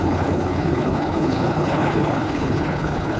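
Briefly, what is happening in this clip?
Caterpillar 6015B hydraulic mining excavator's diesel engine running steadily under load while it swings and dumps a bucket of earth into a dump truck.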